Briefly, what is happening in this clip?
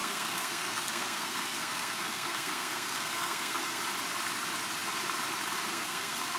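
The low tail of a thunder rumble dies away.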